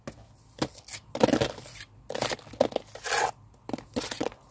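Lime mortar being scraped off a hawk and pressed into a void between stones with a small steel trowel and gloved fingers: a run of short, gritty scrapes.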